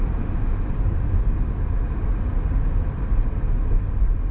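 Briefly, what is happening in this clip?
Car driving on a road: a steady low rumble of tyre, road and engine noise.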